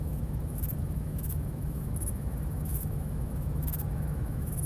By night, a very soft ambience with criquets and owl on the Seine river bank.
France, 18 September, 21:50